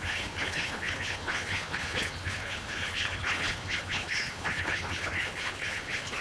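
An animal calling in a fast, even run of short calls, about five a second, over a low steady hum.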